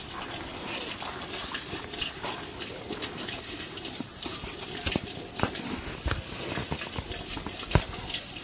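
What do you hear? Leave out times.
Fish rising and feeding at the surface of a pond: small irregular splashes and slurps on the water, dozens over the stretch.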